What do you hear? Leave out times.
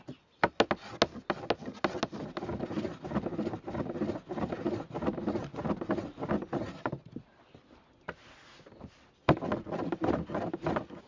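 Wooden rolling pin rolling dough out thin on a wooden board.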